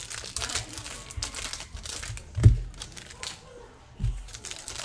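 Foil trading-card pack wrappers crinkling and tearing as packs are handled and opened by hand, with a sharp thump about two and a half seconds in and a softer one near the end.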